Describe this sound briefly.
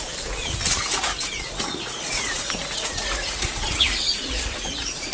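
Plastic bowls and poultry drinkers knocking and clattering against each other and water sloshing as they are washed in a tub of soapy water.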